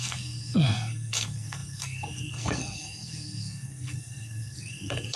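Scattered light metal clicks and scrapes of hand pliers working at the shaft of an open scooter CVT case, with a brief falling squeal about a second in and a low steady hum underneath.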